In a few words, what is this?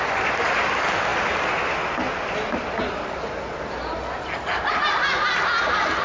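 table tennis ball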